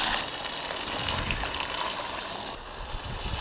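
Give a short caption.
Shallow stream water running and lapping around a camera set at water level, with low rumble on the microphone.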